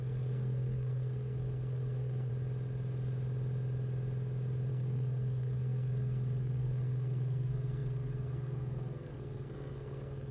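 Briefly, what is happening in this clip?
Mechanical wave driver humming steadily as it shakes a stretched string at the frequency set on a frequency generator.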